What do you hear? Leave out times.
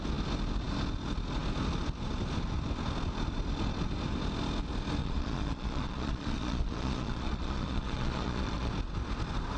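KTM 500 EXC-F's single-cylinder four-stroke engine running steadily at highway cruising speed, heard through a microphone inside the rider's helmet with wind rushing over it.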